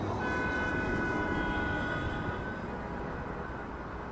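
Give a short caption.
A low mechanical rumble with a steady hiss.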